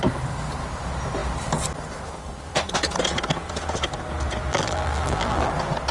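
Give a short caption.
A Torx screwdriver undoing a screw deep inside a car dashboard's air-vent opening: scattered light clicks and taps of the tool against the screw and the plastic trim.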